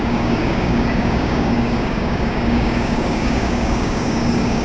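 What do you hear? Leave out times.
Steady hum of Tokaido Shinkansen N700-series trains standing at the platform, with one low drone held throughout.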